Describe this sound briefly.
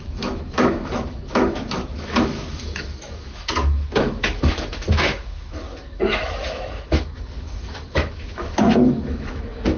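Irregular clicks, taps and rustles of gloved hands working on a Honeywell zone valve head as it is taken off the valve body.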